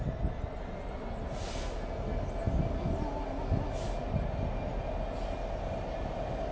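Class 66 diesel locomotive with its two-stroke V12 running as it draws slowly into the station, engine drone and wheel rumble growing steadily louder. Three short hisses come about 1.5, 3.9 and 5.5 seconds in.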